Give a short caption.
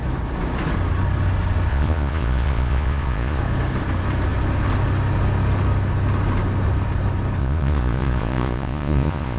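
Car driving along a road: steady engine and road rumble.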